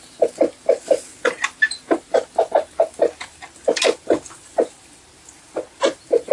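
Chickens clucking in quick runs of short notes as they feed on scattered grain, with a brief pause about five seconds in.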